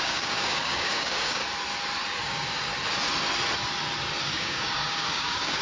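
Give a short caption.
Wagner Flexio corded electric paint sprayer running while paint is sprayed: a steady airy hiss with a faint steady whine. The sound dips briefly a few times.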